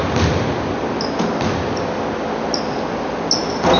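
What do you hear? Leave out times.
Basketballs bouncing on a hardwood gym floor: scattered thuds.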